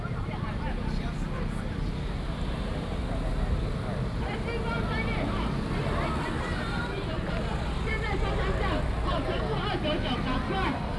Zhongshan Rd., Dalin Township - Walking in the street
Walking in the traditional market area, lunar New Year, traffic sound, vendors peddling
Binaural recordings, Sony PCM D100+ Soundman OKM II